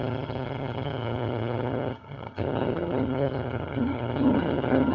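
Loudspeaker output of a 1939 Mende Super MS216-W valve radio during tuning: a steady deep mains hum with a faint, distorted broadcast voice wavering through it. The sound cuts out for a moment a little over two seconds in.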